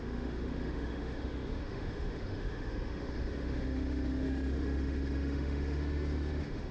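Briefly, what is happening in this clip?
Sport motorcycle engine running at a steady cruising speed, with wind rushing over the rider-mounted microphone.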